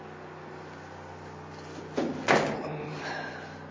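Steady hum of a generator running in the background. About two seconds in come two sharp knocks, the second louder and dying away over about a second.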